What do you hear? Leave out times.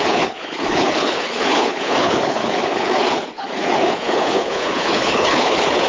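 Snowboard sliding down a snowy trail, its base and edges scraping and hissing over the snow.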